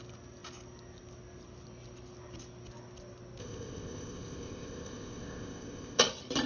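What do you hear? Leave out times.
A pot of chicken soup boiling, with a few light clinks.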